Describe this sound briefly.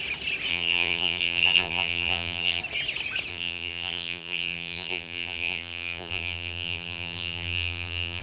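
A large flock of Khaki Campbell ducklings peeping continuously in a dense, overlapping chorus.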